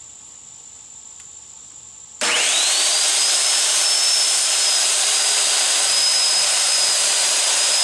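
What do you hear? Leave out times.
Crickets chirping steadily, with a few short knocks and taps from hand tools.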